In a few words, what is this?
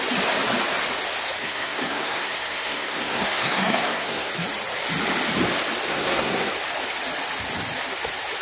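waves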